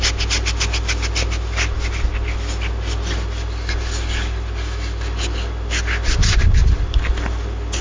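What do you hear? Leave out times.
A cloth pad rubbed briskly over a freshly turned wooden mallet, rapid scratchy wiping strokes as a finish is worked into the wood.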